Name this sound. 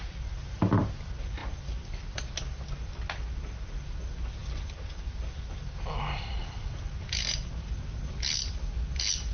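ratchet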